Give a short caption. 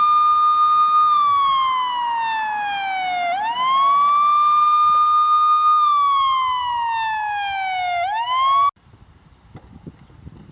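Police siren wailing: the pitch climbs quickly, holds.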